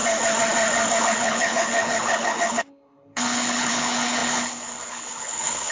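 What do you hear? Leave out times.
Black+Decker countertop blender running, puréeing tomatoes, onion and chiles with a little water.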